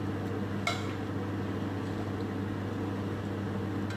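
Metal spatula stirring fried rice in a pan, with a single light clink of the spatula against the pan about a second in and a fainter tick near the end, over a steady low hum.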